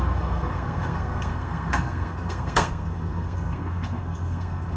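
Pasta water boiling in a stainless steel pot as it is stirred with a metal spoon, the spoon knocking against the pot a few times, over a steady low hum.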